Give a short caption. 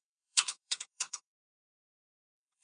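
Typing on a computer keyboard.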